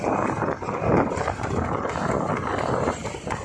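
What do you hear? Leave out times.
Horse-drawn tanga cart racing on an asphalt road, the horse's hooves clattering, mixed with the continuous rushing noise of motorbikes and road traffic running alongside.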